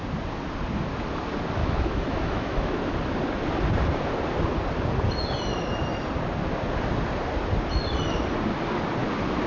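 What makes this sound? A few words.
ambient noise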